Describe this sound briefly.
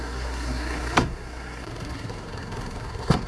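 2012 Mitsubishi Montero Sport engine idling steadily.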